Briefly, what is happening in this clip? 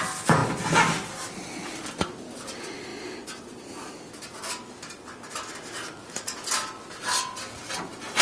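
A hand-formed sheet-metal wheel-tub panel being handled and fitted against the El Camino's steel wheel well: metal scraping and rattling.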